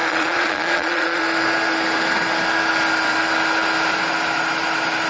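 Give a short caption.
Cordless drill spinning a bronze rod through a 3 mm threading die to key it with thread. A few short bursts.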